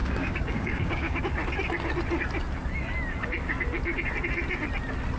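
A flock of white domestic ducks quacking, many short overlapping calls with a quick run of them in the second half.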